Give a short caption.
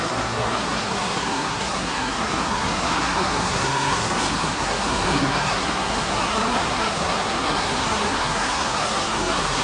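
Steady road traffic on a wet city street, cars passing.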